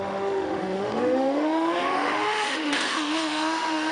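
Car engine revving hard as it accelerates, its pitch climbing, then a sharp crack about three seconds in, after which the note drops and holds steady.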